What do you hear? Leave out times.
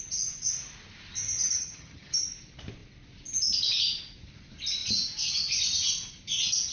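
Small birds chirping in short, high-pitched bursts, some single and some in quick runs.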